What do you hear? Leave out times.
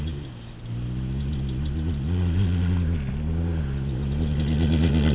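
Off-road race vehicle's engine approaching at speed, its revs rising and falling over the rough dirt track and growing louder.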